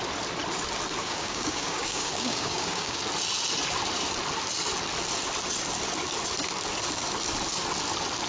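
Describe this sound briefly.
A small rocky creek running and trickling steadily. Short crackling bursts come and go, from the wood fire burning hard in a small camp stove.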